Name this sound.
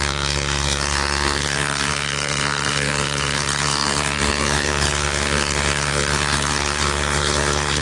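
tractor engine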